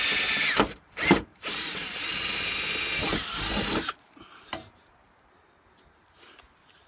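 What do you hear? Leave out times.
Ryobi cordless drill boring through a cargo van's sheet-metal roof: a few short trigger blips.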